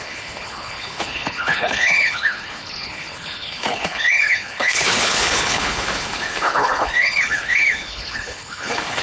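Rainforest ambience: a bird repeats a short chirped call every couple of seconds. A brief rustling rush of noise comes about four and a half seconds in.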